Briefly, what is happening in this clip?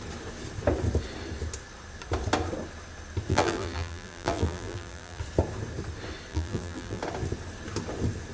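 A wooden stick stirring and beating thick sesame-and-hazelnut paste in an aluminium pot.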